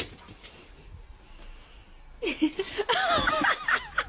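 Door handle clicking as a door is opened, then a person laughing in a high voice from about halfway through.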